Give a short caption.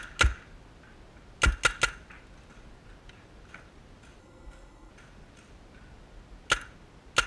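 Paintball gunfire: scattered sharp pops, some in quick pairs and triplets.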